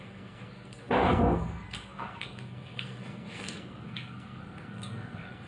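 Fingers working rice against a plate with small light clinks and scrapes, and one loud thump about a second in. A steady low hum runs underneath.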